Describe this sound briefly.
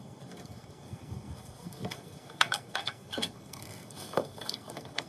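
Irregular clicks, knocks and rustling of objects being handled and rummaged through in boxes and plastic bins.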